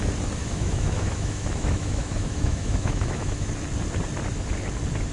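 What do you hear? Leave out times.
Steady road noise from a moving vehicle.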